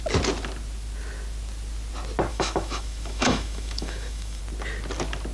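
A few scattered knocks and clicks in a quiet room, three close together a little before the middle and the loudest at about three and a half seconds, over a steady low hum.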